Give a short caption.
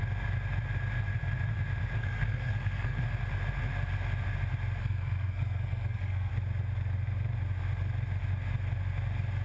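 Motorcycle cruising at a steady speed: a loud, unchanging low drone of engine and wind rush.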